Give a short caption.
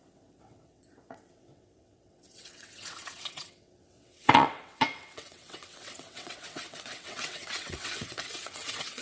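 Wire whisk mixing cornbread batter in a plastic mixing bowl: a couple of sharp knocks.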